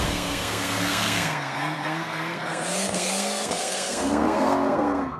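A car engine revving hard under a loud hiss of tyre squeal and skidding; the engine note rises near the end.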